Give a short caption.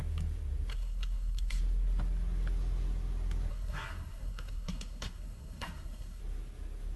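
Screwdriver clicking and scraping on the screws of an angle grinder's gear-head housing as it is taken apart, over a low steady hum.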